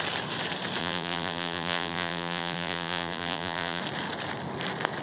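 A handheld sparkler burning, giving a steady fizzing crackle of small sparks that thins a little near the end.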